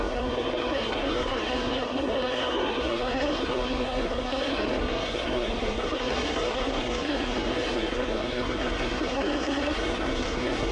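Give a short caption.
Boeing 777F's twin GE90 turbofan engines running at low taxi thrust: a steady jet whine over a broad rumble.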